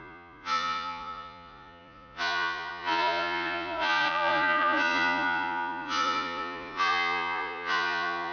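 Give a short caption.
Church tower bells ringing in turn.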